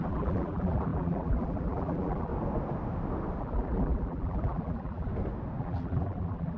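Steady rumbling wind noise buffeting the microphone over open water, with no engine tone in it.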